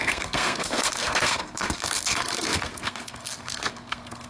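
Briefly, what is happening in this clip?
Clear plastic blister packaging of a screwdriver set crackling, crinkling and snapping in irregular clicks as the screwdrivers are pried and pulled out of their tight-fitting tray.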